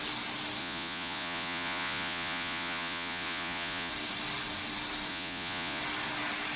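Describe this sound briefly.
TIG welding arc burning steadily while a surfacing bead is laid: a smooth, even hiss with a low steady hum under it.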